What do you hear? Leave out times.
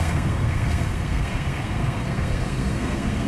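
Car driving along a city street: steady low engine and road rumble.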